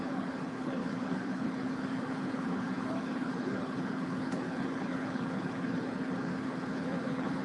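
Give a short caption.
Engine-driven hydraulic power unit for rescue tools running steadily, a constant hum with no change in speed.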